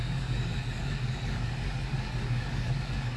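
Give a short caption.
Freshly rebuilt 351 Windsor (5.8 L small-block Ford V8) idling steadily, an even low rumble with no revving.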